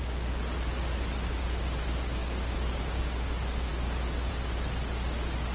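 Steady, even hiss with a low hum underneath, unchanging throughout: a constant background noise on the recording.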